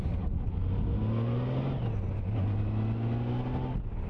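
Honda Gold Wing flat-six engine and wind noise heard from the rider's seat while riding. The engine note climbs twice, each time dropping back abruptly, as the bike accelerates and shifts up.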